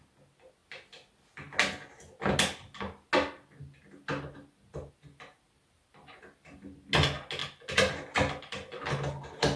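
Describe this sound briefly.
Handling clatter as a thin wire hook is worked inside a Husqvarna chainsaw's plastic fuel tank through the filler opening: quick clicks, scrapes and knocks of metal wire on plastic, in bursts separated by short pauses.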